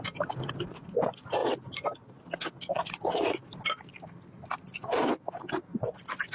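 Close-miked eating: wet chewing and smacking with several loud slurps of glass noodles from a bowl of chili broth.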